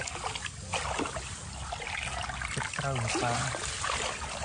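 Shallow paddy water sloshing and splashing as a woven bamboo basket is pushed and scooped through it by hand, with repeated short splashes over a running swish of water.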